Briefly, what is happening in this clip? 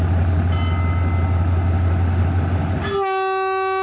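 A diesel-electric locomotive of the State Railway of Thailand runs at low speed into a station, with a steady low engine drone.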